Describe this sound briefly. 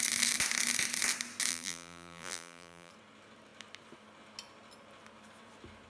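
Gasless flux-cored wire welding arc on an old Elektra Beckum MIG/MAG welder.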